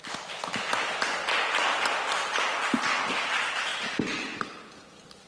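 Small audience applauding briefly, the clapping fading out about four and a half seconds in.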